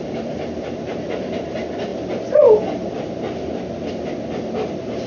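A Doberman panting steadily, with one short vocal sound falling in pitch about two seconds in.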